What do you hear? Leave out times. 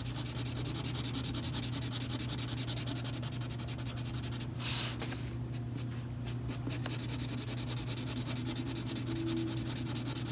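Black felt-tip marker scratching on paper in many quick short strokes as a drawing is filled in, over a steady low hum.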